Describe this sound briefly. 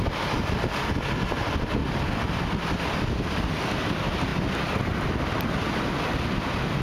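Wind rushing over the microphone of a camera on a moving vehicle, uneven and gusting, with road and engine noise underneath.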